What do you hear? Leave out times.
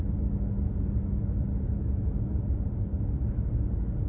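Steady low rumble of a container ship's engine and machinery heard from aboard, with a constant unchanging hum.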